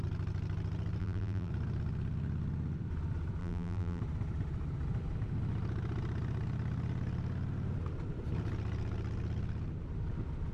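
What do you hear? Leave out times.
Harley-Davidson Fatboy's V-twin engine running under way, its note rising and falling several times as the rider works the throttle.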